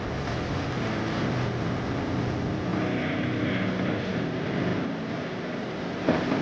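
A steady mechanical drone with a low hum underneath, and one light knock near the end.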